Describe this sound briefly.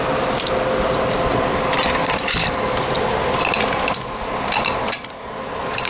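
Handling noise from a Motorcraft 2150 two-barrel carburetor being turned over by hand: scattered light clicks and metal taps.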